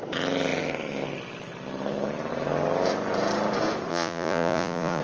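Subaru Impreza WRX rally car's turbocharged flat-four launching hard from the stage start and accelerating away, its revs climbing and dropping through several gear changes. There are a few sharp cracks about three to four seconds in.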